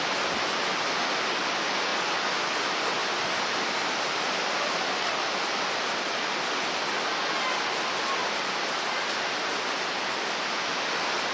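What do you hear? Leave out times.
Heavy storm surf breaking along a rocky shore, heard as a steady, even rush without separate crashes.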